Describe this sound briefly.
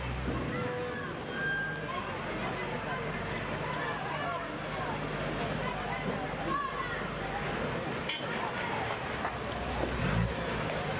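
Diesel engine of a MAN army truck idling under a babble of many voices.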